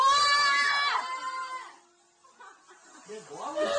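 A loud, high-pitched squeal from a person's voice starts suddenly, holds for about a second with a quick drop in pitch, and fades out by two seconds in; a second, shorter vocal call comes near the end.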